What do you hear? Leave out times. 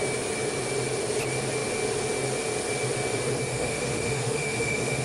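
High-power carbon dioxide laser switching on and running.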